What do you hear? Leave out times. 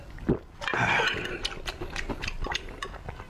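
Close-miked mukbang eating sounds: wet chewing and mouth smacking of fried noodles and boiled egg, with many small clicks scattered throughout.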